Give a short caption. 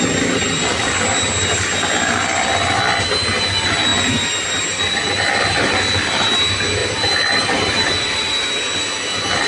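Hand-held electric mixer running steadily, its beaters creaming butter and sugar in a stainless steel bowl, with a steady high motor whine.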